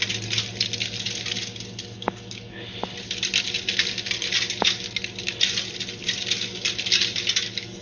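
Lemon pepper being shaken from a plastic shaker jar onto asparagus spears on aluminium foil: a rapid, continuous patter of shakes that stops near the end. A single knock follows.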